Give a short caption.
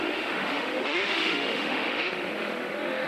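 Several off-road motorcycle engines revving at once, their overlapping pitches rising and falling steadily as the bikes race over a dirt track.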